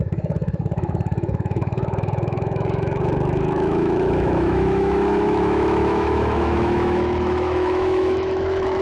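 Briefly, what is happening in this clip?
Mini bike's Predator 212cc single-cylinder engine running hard as the bike rides down the road.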